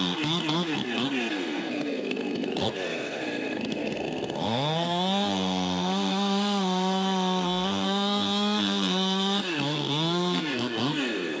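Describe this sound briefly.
Holzfforma G372XP Pro two-stroke chainsaw bucking a log at full throttle. Its engine pitch drops and holds steady under load through three cuts, and it swings back up each time the chain clears the wood.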